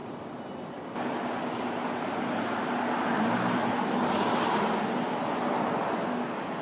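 City road traffic noise: a passing car's tyre and engine noise swells to a peak about halfway through and then fades, over a steady low hum.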